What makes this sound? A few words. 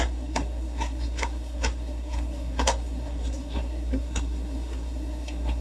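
chewing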